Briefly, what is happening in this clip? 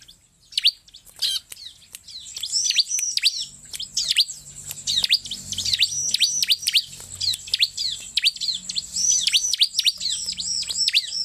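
Bar-winged prinia (ciblek) singing: a rapid, continuous run of high, sweeping chirps.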